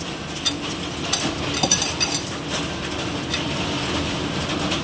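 A hand rubbing sugar and ghee together in a glass bowl: granular scraping of sugar against the glass, with frequent light clinks of glass from the bangles on the wrist and the bowl.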